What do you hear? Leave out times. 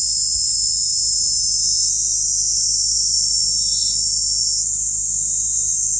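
Steady high-pitched drone of insects, with thin whining tones that come and go within it, over a low steady rumble.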